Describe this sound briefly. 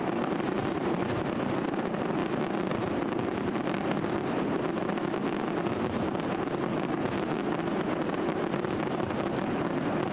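Aerial fireworks shells bursting in rapid, unbroken succession, the bangs running together into a steady, dense rumble.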